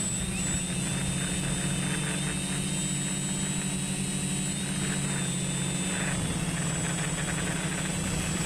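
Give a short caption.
Quadcopter drone's motors and propellers running with a steady hum.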